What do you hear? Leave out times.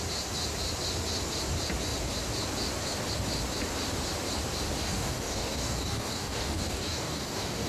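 Steady rush of water from the canyon's stream and cascades.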